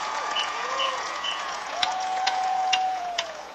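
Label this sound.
drumsticks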